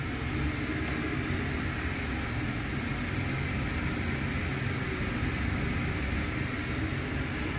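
Steady rushing hum of room ventilation, with no clear events.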